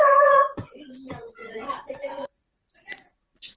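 A high-pitched whine that slides steadily down in pitch and ends about three-quarters of a second in. Faint murmured speech follows, and then it goes nearly quiet.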